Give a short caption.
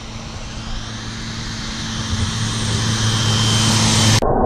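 PAC 750XL single-engine turboprop jump plane approaching on a low pass, its engine and propeller noise growing steadily louder.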